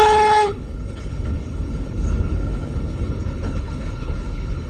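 A vehicle horn blares at one steady pitch and cuts off under a second in. After it comes the steady low rumble of a moving bus's engine and road noise, heard from inside the cabin.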